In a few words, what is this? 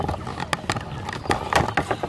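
mud digging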